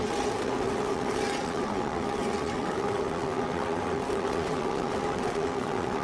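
Machinery of a fly ash brick production line running: a belt conveyor carrying sand and ash mix, with its drive and the plant's motors giving a loud, steady noise over a constant hum.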